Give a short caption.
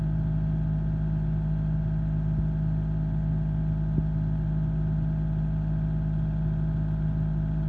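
An engine idling steadily, a constant hum with an even drone that never changes.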